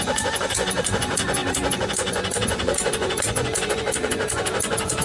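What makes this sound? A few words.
scissors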